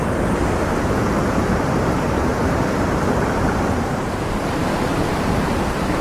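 A small mountain stream rushing over rocks and riffles: a steady rush of water.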